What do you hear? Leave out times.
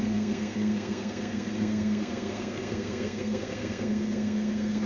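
West Bend stand mixer's motor running at a steady low hum, its beaters churning wet banana bread batter in a stainless steel bowl.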